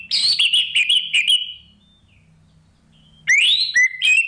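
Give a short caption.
Orange-headed thrush singing.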